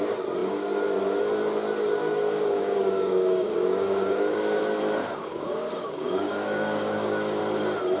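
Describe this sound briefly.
Leaf blower running loudly.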